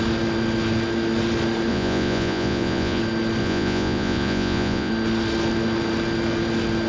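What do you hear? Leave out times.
Skywalker X-8 flying wing's electric pusher motor and propeller, heard close up through the onboard camera. It holds a steady pitch at constant throttle, with a thin high whine above the drone and a constant rush of air noise.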